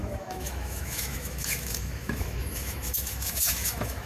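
Foam mesh sleeves on apples rustling and crinkling as they are pulled off by hand, with scattered small clicks and two sharper sounds a little after three seconds in.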